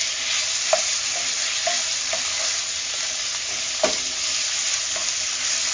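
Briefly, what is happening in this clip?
Ground beef and diced onion sizzling in olive oil in a nonstick pan, with a steady hiss. A wooden spatula scrapes and knocks against the pan at irregular intervals as the meat is broken up and stirred.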